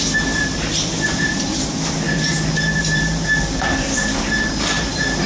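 Ski-area travelator (magic-carpet conveyor belt) running: a steady low motor hum with a thin high whine that comes and goes, and light clicks about once a second.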